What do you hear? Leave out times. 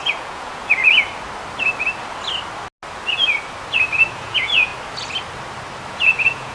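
American robin singing: a steady run of short, clear, slurred notes in quick phrases, over a faint outdoor hiss.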